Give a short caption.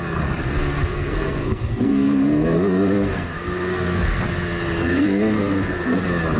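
A Yamaha YZ dirt bike's engine, heard from onboard while riding hard on a sand trail. The revs climb and drop again and again as the rider works the throttle and gears, over steady wind and tyre noise.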